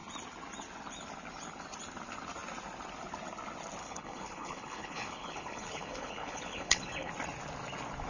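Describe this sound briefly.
Metal pots and utensils clinking now and then.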